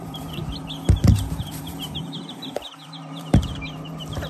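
A brood of two-week-old Black Onyx chicks peeping rapidly and continuously over a steady low hum. Sharp knocks, the loudest sounds, come about a second in, at about three and a half seconds, and near the end.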